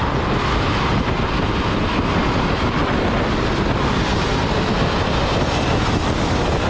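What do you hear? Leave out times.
Yamaha MT-03 motorcycle being ridden, its engine running at a steady speed under heavy wind rush on the microphone.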